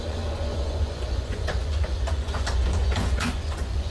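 Cats scuffling on a sisal cat tree: a few scattered sharp taps and clicks of paws and claws, the loudest two about three seconds in, over a steady low hum.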